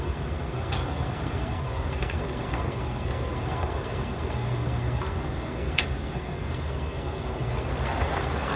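Scratch-built model locomotive with worm-gear-driven powered trucks running slowly along the track: a steady low mechanical hum from its small motor and gearing, with a few sharp clicks.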